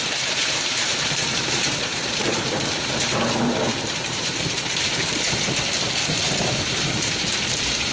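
Small hailstones pelting down in a dense, steady rattle of tiny impacts. A low rumble of thunder rolls underneath, loudest about three and a half seconds in.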